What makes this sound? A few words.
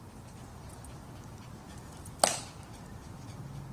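clack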